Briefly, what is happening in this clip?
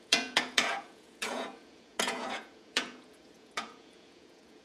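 Metal spoon stirring and scraping diced tomatoes through a sizzling onion, bell pepper and roux base in a cast aluminum pot.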